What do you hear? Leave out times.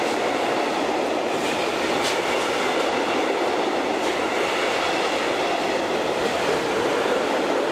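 Electric locomotive-hauled freight train of tank wagons passing through at speed.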